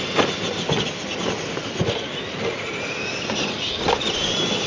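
Radio-controlled Clod-style monster trucks running on a dirt track, their electric motors and gears giving a faint whine that rises and falls with throttle, with a few sharp knocks as the trucks hit and land off the ramps.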